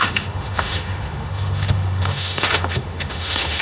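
Sheets of planner stickers being leafed through and shuffled by hand: scattered short paper rustles and flicks at irregular intervals.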